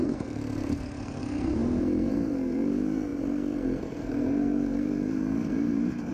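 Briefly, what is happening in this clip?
Dirt bike engine running under load.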